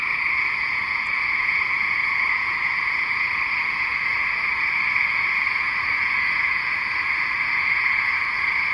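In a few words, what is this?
cicada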